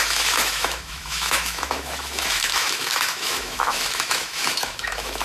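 Bubble wrap and packing material crinkling and rustling as they are handled, in short, irregular crackles.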